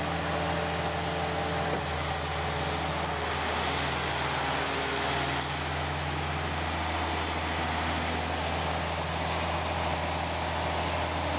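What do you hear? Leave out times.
Fiat-Hitachi EX455 crawler excavator's diesel engine running steadily, its pitch shifting now and then as the hydraulics take load.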